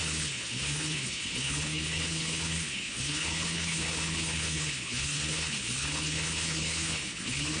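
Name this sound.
chainsaw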